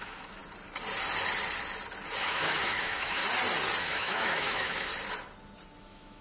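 WPL D12 RC truck's electric motor and drivetrain whirring as the rear wheels are spun up under throttle, rising and falling in pitch a few times, then stopping a little under five and a half seconds in.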